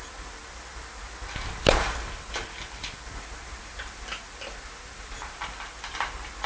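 A cat crunching dry kibble from a bowl: a run of faint short ticks, about two a second. One sharp click about one and a half seconds in is the loudest sound.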